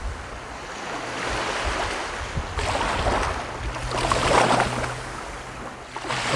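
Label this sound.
ocean waves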